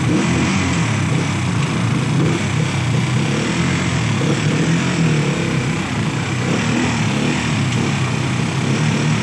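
Small gasoline engine of a motorcycle-type vehicle running steadily as it drives along the street, on a tank that is nearly empty: the engine has already been stalling.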